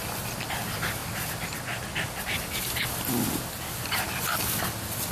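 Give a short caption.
Small long-haired dog gnawing a rubber chew toy while lying in dry grass: faint, scattered clicks and rustles.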